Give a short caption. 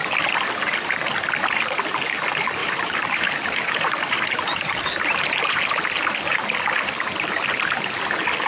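Babbling river: a steady, unbroken rush of flowing water.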